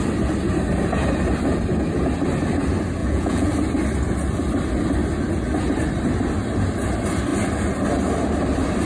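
CSX manifest freight train's cars rolling past close by, a steady loud rumble of steel wheels on rail with the clatter of wheels over the joints.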